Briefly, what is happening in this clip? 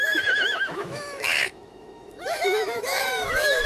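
Unicorns whinnying.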